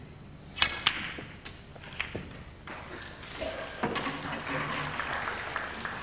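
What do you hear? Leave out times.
A snooker shot.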